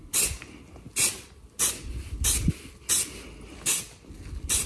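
Aerosol spray-paint can firing seven short bursts of hissing spray, about one every 0.7 seconds, as orange base coat is sprayed onto MDF pieces.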